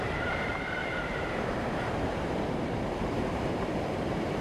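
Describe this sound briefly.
Rushing wind buffeting the microphone of a camera mounted on a hang glider in flight, a steady roar of airflow.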